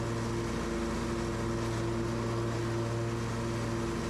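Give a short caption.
Hustler Trimstar 52-inch walk-behind mower running steadily while mowing, giving a constant, even-pitched engine hum.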